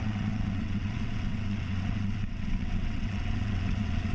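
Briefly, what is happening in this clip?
Motorcycle engine running at a steady cruising speed, with a constant rush of wind and road noise.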